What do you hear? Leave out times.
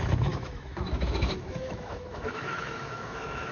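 6S electric RC jet boat running flat out across water, with a rush of spray and wind noise.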